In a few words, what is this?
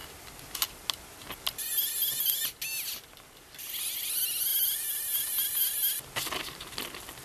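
3D pen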